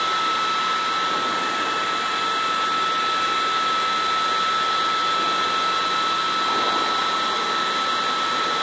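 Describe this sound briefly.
A fan or blower motor running steadily: a continuous whirring hiss with a constant high whine.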